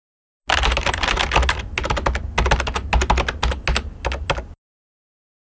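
Computer keyboard typing: a quick, uneven run of key clicks that starts about half a second in and stops about four and a half seconds in.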